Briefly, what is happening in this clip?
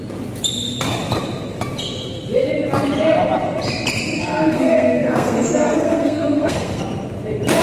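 Badminton rackets hitting a shuttlecock in quick rallies: sharp, repeated strikes with echo from a large hall.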